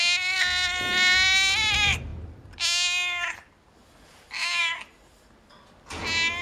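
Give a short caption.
A seal-point longhaired cat meowing and yowling loudly, again and again.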